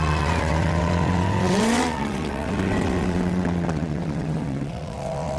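Racing lawn tractor engines running hard, with one engine revving up in a rising glide about two seconds in.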